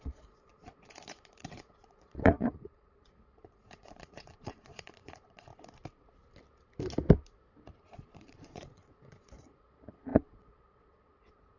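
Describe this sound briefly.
Scissors cutting open a trading-card booster pack, with the wrapper crinkling and cards being handled and shuffled.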